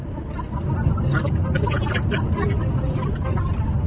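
Car cabin noise while driving on a rain-wet road: a steady low rumble of engine and tyres that grows louder about a second in.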